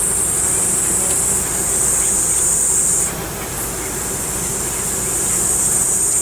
Kastna Tammik (oak grove)
small sounds around an ancient oak tree